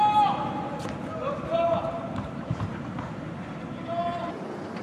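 A few faint, short voice calls over low arena ambience, then a sharp tennis ball strike just before the end.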